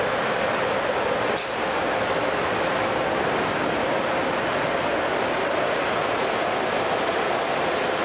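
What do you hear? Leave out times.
Medium-duty tow truck running at low speed.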